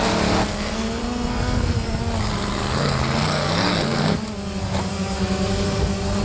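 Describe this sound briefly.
Steady multi-tone hum of a camera drone's spinning propellers, picked up by its own onboard microphone.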